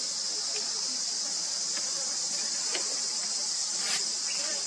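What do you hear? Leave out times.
Steady insect chorus, a continuous high-pitched hiss, with a few faint clicks scattered through it.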